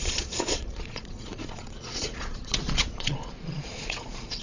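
Crispy-coated BBQ Golden Olive fried chicken being bitten into and chewed, with irregular crunches of the crust throughout.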